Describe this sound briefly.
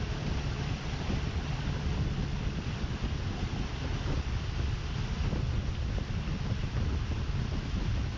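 Steady wind buffeting the microphone, a loud low rumble without a break.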